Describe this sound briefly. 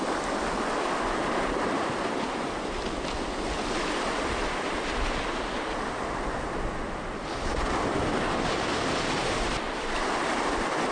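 Heavy ocean surf.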